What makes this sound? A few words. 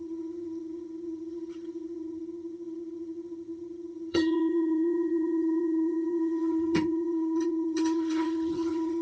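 singing bowl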